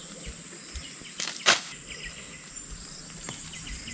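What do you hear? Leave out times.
Forest ambience.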